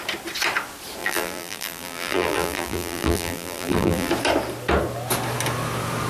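Dillon Super Swage 600 primer-pocket swaging tool being worked by hand: a series of sharp clicks and knocks as a crimped 5.56 military brass case is seated on the support rod, folded into the cradle and the lever pulled down. The stroke swages out the primer pocket crimp.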